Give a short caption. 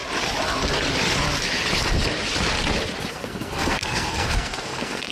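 Corn leaves and stalks rustling and scraping against clothing and the camera as people push on foot through a standing cornfield, with a few sharp snaps.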